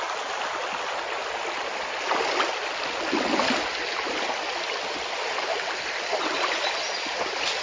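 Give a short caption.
Creek water rushing steadily over rocks around a person wading through it barefoot.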